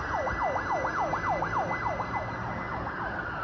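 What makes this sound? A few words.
siren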